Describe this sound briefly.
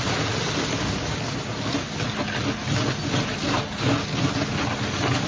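Dual-shaft shredder (CM H-50, 50 hp) with its counter-rotating knife shafts chewing through a roll of die-cut sandpaper trim: a loud, continuous grinding churn over a low machine hum.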